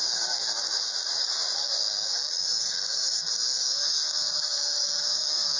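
A pack of dirt bike engines revving hard together at a race start, many overlapping engine notes rising and falling, under a loud steady high-pitched hiss.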